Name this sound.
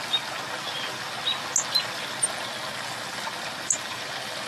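cardinal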